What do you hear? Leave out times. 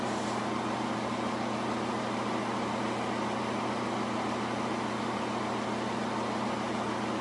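Steady low hum of a running appliance, constant in pitch and level.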